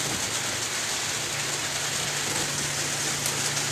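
Steady, even background noise with a constant low hum beneath it; no separate knocks or rustles stand out.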